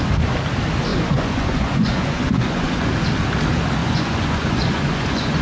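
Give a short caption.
Steady wash of rain and running stream water, with scattered light taps of raindrops.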